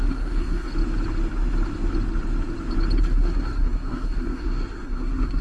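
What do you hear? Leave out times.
Subaru Baja driving steadily along a gravel road, heard from a camera on its roof rack: steady engine, tyre and road noise over a low rumble, with scattered light ticks.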